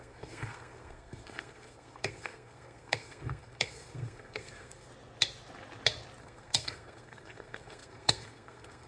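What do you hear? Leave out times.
Wooden spatula knocking and scraping against a metal wok as eggplant and bok choy are stirred in sauce, with irregular sharp taps over a faint steady sizzle of the simmering pan.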